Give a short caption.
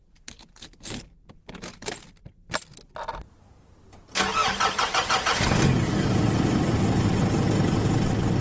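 An engine starting: a few short, irregular sputters.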